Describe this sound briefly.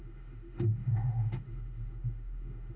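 An Olson 25 sailboat moving through choppy water under sail, giving a steady muffled rumble of water along the hull and wind, heard through the boat-mounted camera. Scattered clicks and knocks from the boat and rigging come through.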